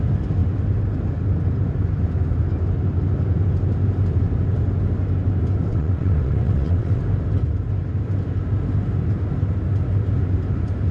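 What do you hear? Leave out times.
Steady driving noise of a car on the move, heard from inside the cabin: a constant low drone of engine and tyre noise with no changes.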